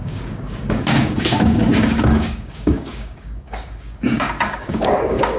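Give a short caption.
Handling noises of car trim being taken apart.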